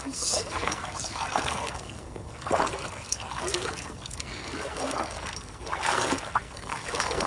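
Feet wading through floodwater: irregular sloshing and splashing steps.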